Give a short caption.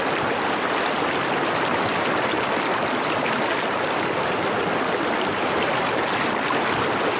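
Stream water flowing steadily, an even rushing with no change in level.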